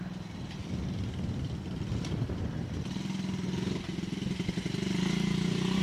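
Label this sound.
dirt bike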